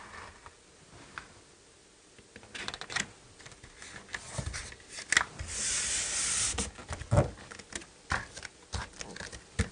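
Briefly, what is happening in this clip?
A paper mounting template rustling and crinkling as it is positioned and smoothed flat against a wall by hand.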